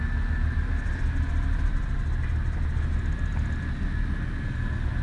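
Caterpillar 953 track loader's diesel engine idling steadily, a low rumble with a thin steady whine above it.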